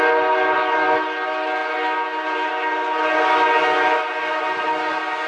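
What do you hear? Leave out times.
Multi-chime air horn of a CN EMD GP38-2 locomotive sounding a series of long blasts with short breaks, the last held longest, its pitch sagging slightly as the engine passes.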